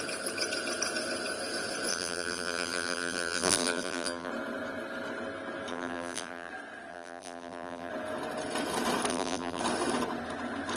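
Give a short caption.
Drill press running, its twist drill cutting into a welded aluminium boss on a crankcase, a steady motor hum with cutting noise.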